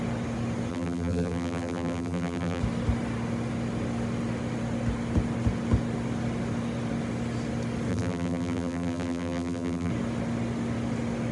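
Steady low machine hum of commercial kitchen equipment, like a ventilation fan or refrigeration unit, with a few soft low thumps about three and a half and five and a half seconds in.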